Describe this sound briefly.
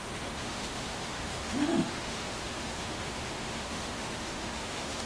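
Steady rain falling, a dense even hiss with fine drop ticks.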